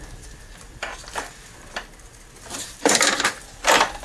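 Metal hand tools, a wrench and a ratchet, being handled: a few light clicks, then two louder clattering clinks about two and a half and three and a half seconds in.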